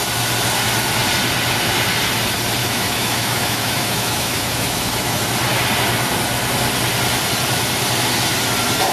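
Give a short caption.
5-axis sheet metal laser cutting steel tubing: a loud, steady hiss while the beam cuts.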